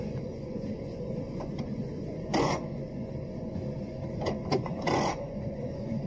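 Steady mechanical hum with a faint constant whine. Short louder noises cut through it once about two and a half seconds in and three times around five seconds.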